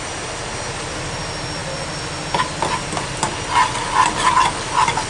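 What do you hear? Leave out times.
Garlic and ground coriander sizzling in lamb tail fat in a small enamel pan, with a metal spoon stirring.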